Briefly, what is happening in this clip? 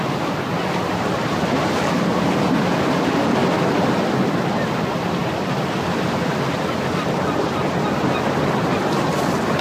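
Steady outdoor rushing noise, like wind and surf, with no clear single source.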